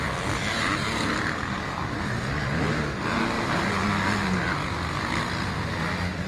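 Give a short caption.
Several motocross bikes running on a dirt track, their engines revving up and dropping back as the riders work through the course, the pitch rising and falling over a steady mix of engines.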